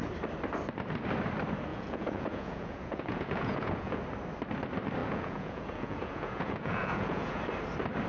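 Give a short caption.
Aerial fireworks going off in quick succession: a continuous run of bangs and crackling.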